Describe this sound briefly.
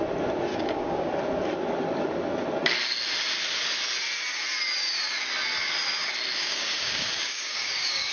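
Handheld angle grinder with a thin cut-off wheel cutting through the steel of a forged knife blank held in a vise: a harsh, high grinding noise with a wavering whine.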